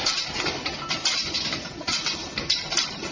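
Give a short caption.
Steel ball skew rolling mill running, its spiral rolls forming a red-hot round billet into steel balls: a steady machine din with frequent, irregular sharp knocks.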